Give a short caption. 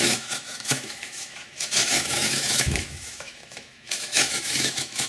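A knife blade of Maxamet steel (Spyderco Mule Team) slicing strips off corrugated cardboard.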